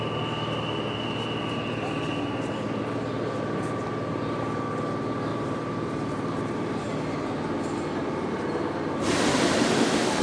paris, gare d'austerlitz, at ticket barriers
inside the station at the ticket barriers as a train arrives. announcements, passing steps, voices and station waggons
international cityscapes - social ambiences and topographic field recordings